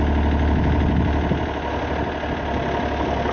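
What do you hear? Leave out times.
Yanmar B37 mini excavator's diesel engine running steadily.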